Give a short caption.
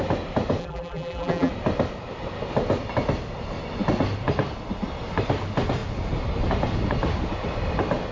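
Freight train's container flat wagons rolling past close by, their wheels clacking repeatedly over rail joints over a low rumble.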